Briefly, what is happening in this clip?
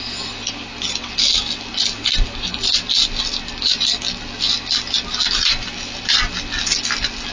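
Scissors snipping open a plastic bubble mailer: a run of short, irregular snips with crinkling of the plastic.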